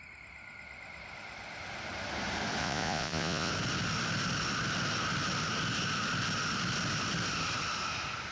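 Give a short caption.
Amtrak Northeast Regional express train, hauled by a Siemens ACS-64 electric locomotive, passing through a station at speed without stopping.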